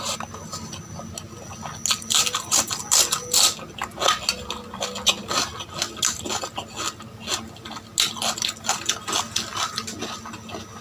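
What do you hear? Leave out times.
Close-miked eating sounds: chewing, with many small clicks as rice is mixed by hand on a steel plate.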